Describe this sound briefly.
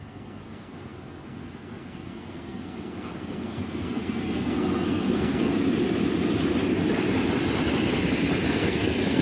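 Soviet VL80K electric locomotive coasting with power off at the head of a freight train.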